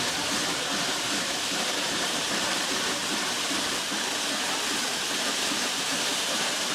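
Firework fountains (gerbs) spraying sparks with a steady, dense hiss, without bangs.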